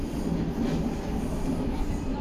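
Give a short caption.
Meitetsu 9500 series electric train running, heard from inside the front car: a steady rumble of wheels on rail with a few brief high wheel squeals.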